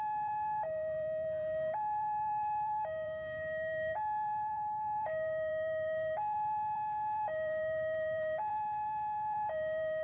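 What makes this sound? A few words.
level crossing alarm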